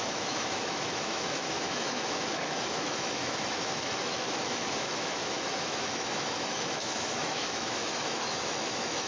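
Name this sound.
background noise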